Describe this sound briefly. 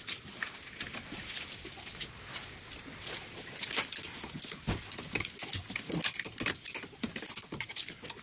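Small hand ratchet clicking in quick runs as the brake caliper bolts are wound in, with light metallic knocks of tools and parts and a few dull knocks.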